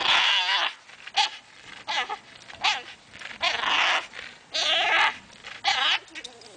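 French bulldog growling through clenched jaws while hanging from and tugging on a rope toy, in about seven short, separate bursts.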